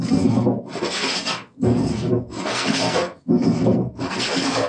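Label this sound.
hand plane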